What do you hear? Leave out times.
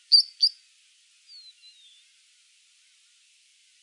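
Three-banded plover calling: short, high-pitched whistled notes, often in quick pairs or triplets, with thin downslurred whistles and a few softer twitters between them, spaced irregularly.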